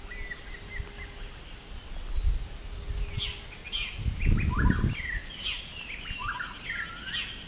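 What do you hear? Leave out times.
Forest birds calling: many short chirps and whistles scattered throughout, over a steady high-pitched insect drone.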